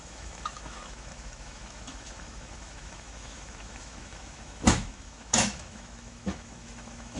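Ramyeon at a rolling boil in an aluminium pot on a portable gas burner: a steady bubbling hiss. A little past halfway, a utensil knocks sharply against the pot a few times, the first two knocks the loudest.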